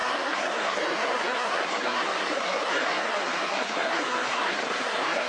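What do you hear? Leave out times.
Steady rush of a river's flowing water, an even, unbroken noise.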